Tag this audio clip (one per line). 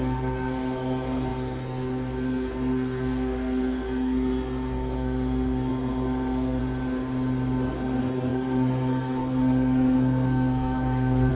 landscaping
engine
cutter
machines
motor
lawn
lawnmower